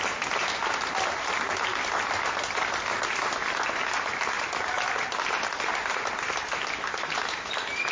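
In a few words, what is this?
applause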